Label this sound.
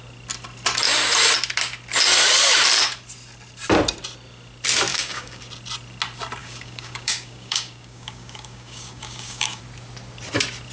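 power drill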